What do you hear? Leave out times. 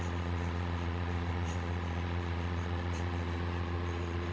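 Boat engine running at a steady, unchanging pitch, heard from aboard as a loud low drone.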